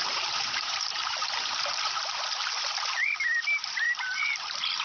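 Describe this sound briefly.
Steady trickle of running water, with clusters of brief high chirping calls several times.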